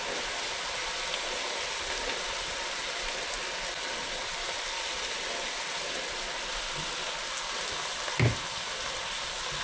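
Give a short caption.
Italian sausage, mushroom, onion and garlic filling sizzling steadily in a skillet while being stirred with a spatula.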